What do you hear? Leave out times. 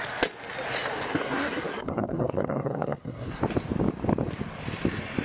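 Stunt scooter wheels rolling and rattling over concrete and asphalt, with clacks and knocks from tricks and landings.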